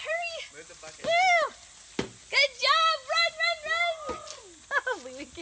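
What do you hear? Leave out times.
Young children's high-pitched voices shouting and squealing excitedly over one another during play, with a couple of sharp knocks.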